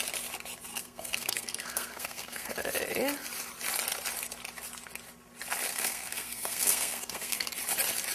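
Parchment paper crinkling and rustling in irregular crackles as hands crumple and press it down over pie dough in a pan, then begin lifting it off.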